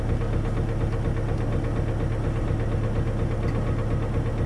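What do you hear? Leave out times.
Seibu Bus A3-947's diesel engine idling steadily, heard from inside the bus, with a few faint clicks.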